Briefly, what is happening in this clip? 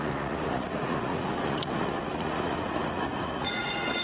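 A DART electric light-rail train rolling past close by: a steady rumble of steel wheels on rail.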